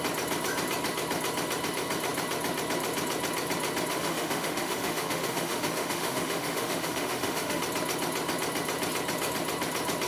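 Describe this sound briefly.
Computerized embroidery machine stitching out a design: the needle runs at a steady, rapid rate while the embroidery arm shifts the hoop.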